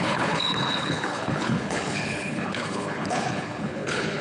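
Badminton rally: sharp clicks of rackets hitting the shuttlecock, with footsteps and short squeaks of sports shoes on a wooden court floor.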